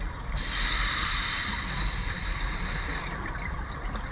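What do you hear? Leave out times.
Scuba diver breathing underwater on a regulator.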